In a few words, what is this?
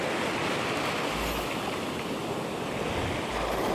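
ocean waves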